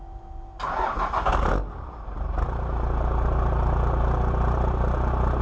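Second-generation Dodge Ram's Cummins turbo-diesel starting: a brief steady hum, then about a second of starter cranking, a short lull, and the engine catches just under three seconds in and settles into a steady diesel idle.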